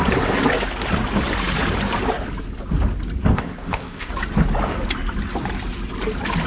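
Wind buffeting the microphone over the sound of the sea and a boat rocking, with a low rumble and a few light knocks about halfway through.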